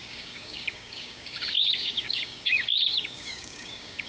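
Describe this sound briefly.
Wild birds chirping and singing.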